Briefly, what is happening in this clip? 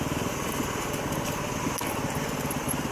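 Yamaha WR250R dual-sport motorcycle's single-cylinder four-stroke engine running at low revs on a slow trail ride, a steady pulsing.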